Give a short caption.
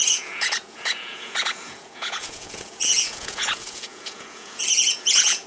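Small pet parrots, a green-cheeked conure and a lineolated parakeet held in the hand, giving short high chirps in quick bunches.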